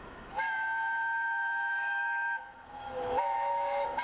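Steam whistle of LNER A1 Pacific 60163 Tornado: one long, steady blast of about two seconds, then a second, shorter blast a moment later. Near the end the rising rush of the approaching locomotive and train closes in.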